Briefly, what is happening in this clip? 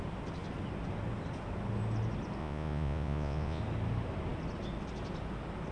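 Steady hum and rush of a hotel ventilation system.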